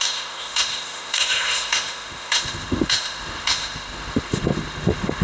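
Hunting dogs giving short, sharp yelps and barks at irregular intervals, one much louder about one and a half seconds in. Low thuds of footsteps through the grass come in the second half.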